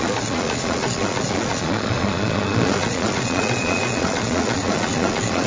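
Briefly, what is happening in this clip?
Glue patch handle plastic bag making machine running at production speed: a fast, even mechanical clatter over a steady hiss.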